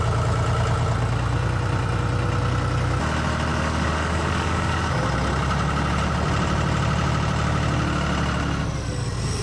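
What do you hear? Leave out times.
A John Deere utility tractor's diesel engine running as it lifts and carries a load of lumber on its front loader.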